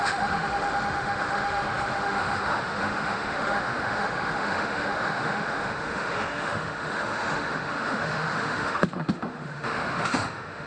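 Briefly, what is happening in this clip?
R160B Siemens subway car running on the rails, a steady rumble and hiss of wheels on track.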